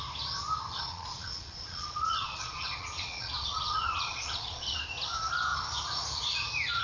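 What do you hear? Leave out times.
Several birds singing and calling.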